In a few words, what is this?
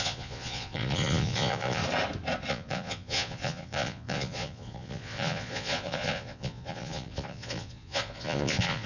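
hand tools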